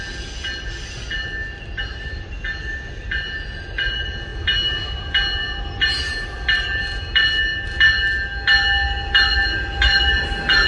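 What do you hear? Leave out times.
Metra Electric bilevel electric commuter train pulling in and rolling past.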